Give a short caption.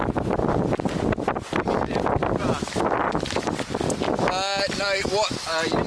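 Wind buffeting the camera microphone, a loud, gusty rumble throughout.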